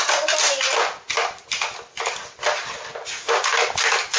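Hard plastic clattering and rattling: the Nina Ottosson Dog Casino puzzle board, its drawers and pegs being knocked about by a dog pawing and nosing at it. A fast, irregular run of clicks and knocks.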